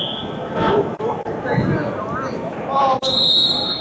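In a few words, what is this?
whistle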